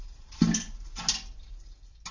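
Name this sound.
toilet plop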